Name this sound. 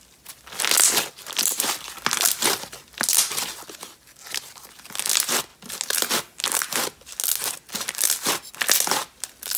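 slime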